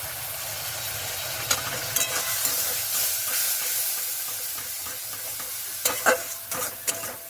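Spice masala sizzling in hot oil in a steel kadai just after a splash of water, being slowly stir-fried (koshano). A metal spatula scrapes and clicks against the pan, a few strokes about one and a half seconds in and a busier run from about five and a half seconds in.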